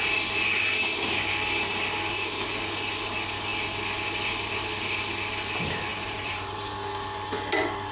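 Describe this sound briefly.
A serrated knife blade rasping steadily against the turning wheel of a Tormek sharpener as it is dragged from heel to tip, over the low hum of the machine's motor.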